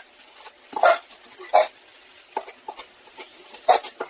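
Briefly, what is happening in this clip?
Cleaver chopping raw chicken breast on a wooden cutting board: single sharp chops at uneven intervals.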